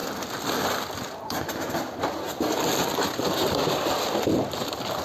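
Plastic wrapping crinkling and rustling as a boxed drill press is pulled out of its styrofoam packing, with a few sharp clicks and knocks.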